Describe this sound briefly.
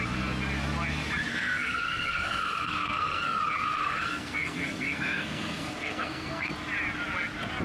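Car tyres squealing through hard cornering on a cone course.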